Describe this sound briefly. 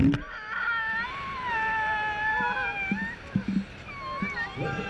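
BMX crash heard from a GoPro on the falling rider or bike.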